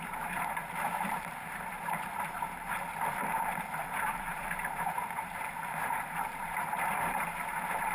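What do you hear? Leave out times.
Water rushing and splashing along the hull of a 505 two-person racing dinghy under sail, with wind buffeting the microphone. A single low thump late on.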